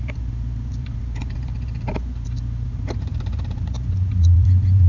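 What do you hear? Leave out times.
Scattered light clicks and taps as a Samsung Galaxy A32's parts are handled and pressed together by hand.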